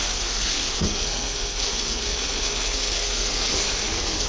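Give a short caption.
Shower water running in a steady hiss from a hose-fed hand shower while a dog is washed in a bathtub.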